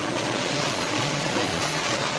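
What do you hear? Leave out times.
Block-making machine running: a steady motor hum over a continuous mechanical rattle.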